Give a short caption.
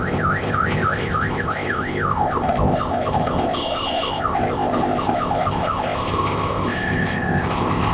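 Car alarm siren cycling through its tones.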